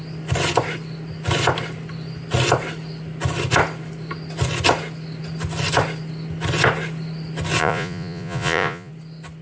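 Chef's knife chopping an onion on a wooden cutting board, the blade knocking on the board about once a second, with a short pause near the end. A steady low hum runs underneath.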